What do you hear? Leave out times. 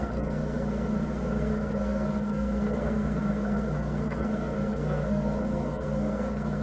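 A motor cruiser's engine runs at a steady low cruising speed, giving an even, unchanging drone.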